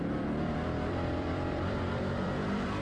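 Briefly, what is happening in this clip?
Race truck's engine heard from inside the cockpit under racing load.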